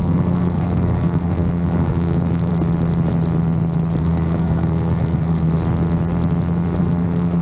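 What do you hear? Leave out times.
Quicksilver Sport 2S ultralight's two-stroke engine and propeller running steadily in flight, heard close up from the airframe.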